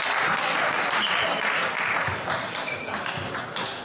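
Table tennis rally: the celluloid ball clicking sharply off the players' bats and the table in quick, irregular succession. Behind it is the steady hubbub of a large sports hall with other matches and voices.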